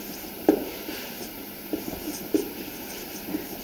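Marker pen writing on a whiteboard: a handful of short, scratchy strokes of the tip across the board.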